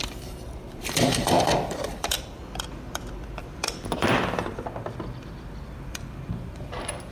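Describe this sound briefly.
Scattered small clicks, taps and rattles of the hard plastic parts of a Buzz Lightyear action figure's head being handled and unscrewed.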